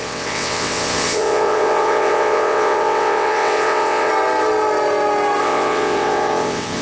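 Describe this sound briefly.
Norfolk Southern diesel locomotive's multi-chime air horn sounding one long blast of several notes together as the train passes close by, over the rumble of the moving freight train.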